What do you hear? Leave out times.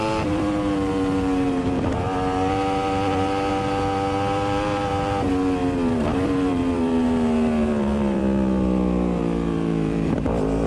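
Superbike engine pulling hard through the gears: the pitch climbs and drops sharply at each upshift, several times over.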